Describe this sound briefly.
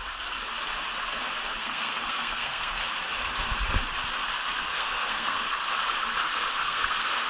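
Steady rush of flowing water.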